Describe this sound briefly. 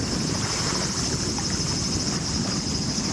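Wind buffeting the microphone as a steady low rumble, over a constant high-pitched hiss.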